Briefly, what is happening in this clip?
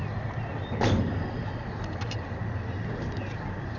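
Open-air ambience.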